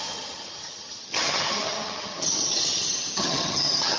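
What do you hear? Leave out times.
Badminton rally: rackets strike the shuttlecock in a string of sharp cracks, each ringing on in the hall's echo.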